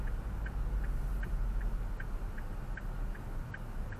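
Car turn-signal indicator ticking at an even pace, between two and three ticks a second, over the low steady rumble of engine and tyres on a wet road inside the car.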